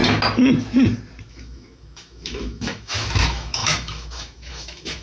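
Scattered short clicks and knocks of hand work on a Volkswagen Beetle's window rubber and trim, the loudest about three and a half to four seconds in.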